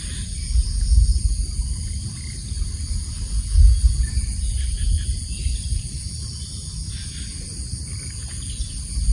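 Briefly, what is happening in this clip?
Steady high-pitched drone of an insect chorus.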